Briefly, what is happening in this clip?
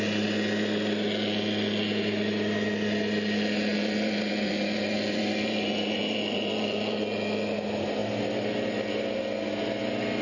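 Gas backpack leaf blowers running steadily: a constant engine hum under the rush of blown air.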